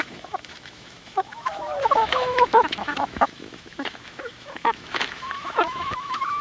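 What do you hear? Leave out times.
Barred Plymouth Rock hens clucking in short pitched calls while pecking at food, with many sharp taps of beaks on the ground.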